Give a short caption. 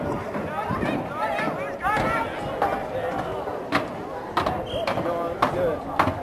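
Voices of players and spectators calling out across a lacrosse field, with sharp clacks and knocks of lacrosse sticks and ball striking, several times over.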